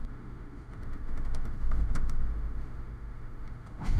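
Typing on a computer keyboard: faint, irregular key clicks, with a louder burst near the end.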